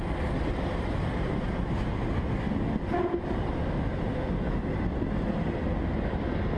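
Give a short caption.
A string of autorack freight cars rolling past at trackside: a steady, loud rumble and rattle of steel wheels on the rails.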